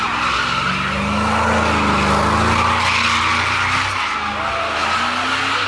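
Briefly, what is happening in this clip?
Pickup truck doing donuts: its engine revs up and down while the rear tyres screech without a break.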